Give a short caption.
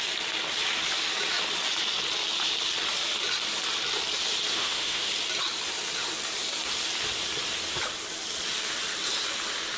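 Dried cabbage and pork belly stir-frying in a wok of hot rendered pork fat.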